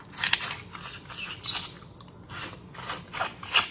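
Crawfish shells cracking and snapping close to the microphone as they are broken open and peeled by hand, with some chewing: about six short, sharp cracks at uneven intervals.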